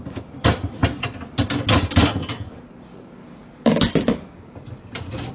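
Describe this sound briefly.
Metal clanks and rattles from a black steel wire trash-can frame being worked off its pull-out slide tray.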